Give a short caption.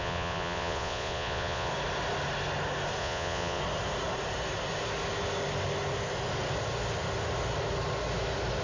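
Airbus A330-243 airliner's Rolls-Royce Trent 700 turbofans running at taxi power as it rolls past: a loud, steady jet whine over a low rumble.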